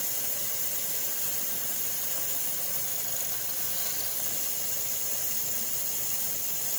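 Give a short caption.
Steady hiss from the milling machine during a cutting pass on the 3D-printed fixture.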